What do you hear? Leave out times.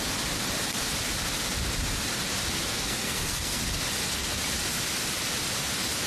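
A few short, faint high chirps over quiet outdoor ambience.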